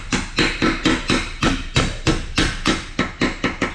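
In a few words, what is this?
hammer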